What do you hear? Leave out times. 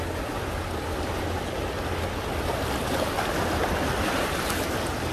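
Sea waves breaking and washing over rocks along the shore.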